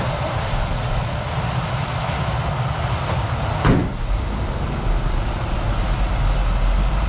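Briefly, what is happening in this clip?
Farm vehicle running steadily.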